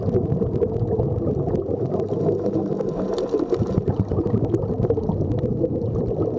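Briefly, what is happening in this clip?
Muffled underwater rumble and gurgling of water heard through a diving camera's housing.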